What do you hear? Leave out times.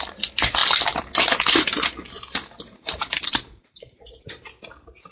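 Football trading cards flipped through by hand, the stiff card stock sliding and clicking against one another.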